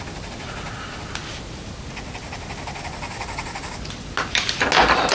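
Derwent Coloursoft coloured pencil shading softly on smooth paper, barely audible at first. Near the end comes a quick run of louder scratchy strokes and sharp clicks.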